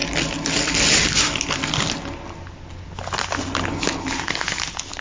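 Crinkling and rustling of bead packaging being handled while cream beads are picked out, with small clicks, in two spells: one at the start and another about three seconds in.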